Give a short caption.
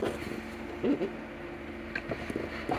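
Cardboard-and-plastic window box being handled: scattered light taps and knocks.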